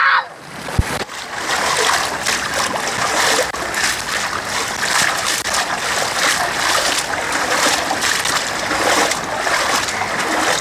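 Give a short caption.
Splashing of feet wading through shallow floodwater, a steady wash of water sound broken by many irregular splashes.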